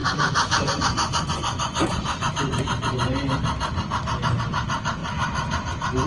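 Sound of an HO scale model steam locomotive: a fast, even chuffing of about seven beats a second that slowly fades as the locomotive pulls away, with the passenger coaches rolling over the track.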